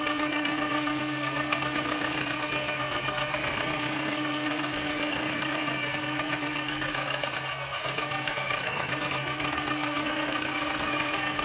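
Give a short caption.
CNC wood lathe running steadily while turning wooden cue sticks: an even machine hum with several steady tones over a hiss.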